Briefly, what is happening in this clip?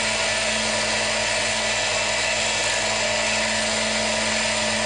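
Parkside bench grinder with a sanding belt running steadily with a constant motor hum, while a worn drill bit's tip is held against the belt and ground back to a sharp point.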